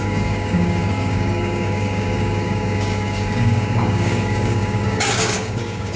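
Chamber vacuum-packing machine's vacuum pump running steadily as it draws down the chamber, the vacuum climbing past 85 percent. A brief burst of noise about five seconds in.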